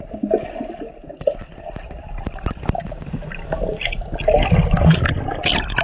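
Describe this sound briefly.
Water heard from below the surface as a snorkeler dives: bubbling and gurgling with many irregular clicks and knocks.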